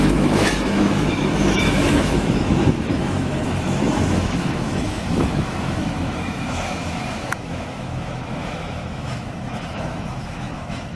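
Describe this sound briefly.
Electric rack railcar of the Budapest Cog-wheel Railway passing close by.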